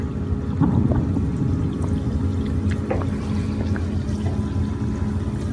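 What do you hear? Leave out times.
Dough buns frying in hot oil in a pan: a steady bubbling sizzle, with a few short sharp clicks.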